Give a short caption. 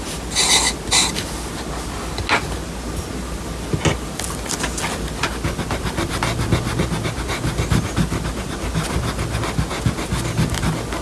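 Pencil scratching on sketchbook paper in short strokes, with a few scattered sharp clicks and long quiet stretches between.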